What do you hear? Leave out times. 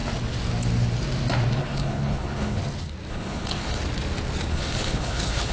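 Chocolate bar wrappers crinkling and rustling as gloved hands handle and start to open them, over a steady low hum.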